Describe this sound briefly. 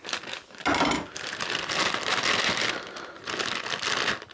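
Plastic bag of cut potato wedges crinkling in several irregular bouts as it is handled and opened.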